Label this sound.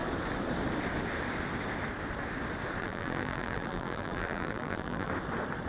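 wind noise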